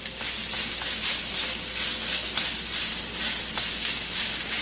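Day-old cooked rice sizzling steadily in a very hot wok while a rice paddle stirs it and breaks up clumps, with a few light scrapes and taps of the paddle against the pan.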